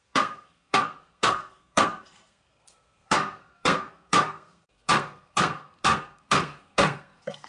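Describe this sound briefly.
Knife chopping raw beef on a thick wooden chopping block.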